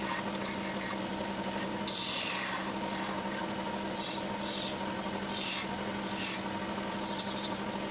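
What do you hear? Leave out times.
Wood lathe running with a steady motor hum while a long-handled turning gouge cuts a spinning wooden spindle, giving repeated scraping, shaving strokes.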